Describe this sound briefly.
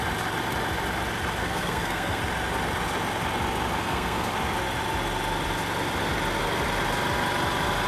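Honda Activa scooter's single-cylinder four-stroke engine idling steadily while its carburetor air screw is slowly opened, the idle speed creeping up slightly as the mixture nears its best setting.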